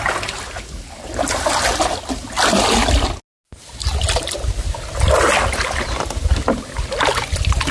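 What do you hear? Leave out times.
Water sloshing and splashing in irregular bursts, with trickling between them.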